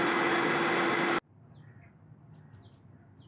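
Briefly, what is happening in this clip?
Electric hand mixer running steadily, its beaters whipping a Milo dalgona mixture in a steel bowl.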